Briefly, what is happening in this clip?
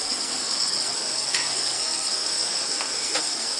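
Steady insect chorus: a continuous high-pitched trill that holds level throughout, with a faint click or two.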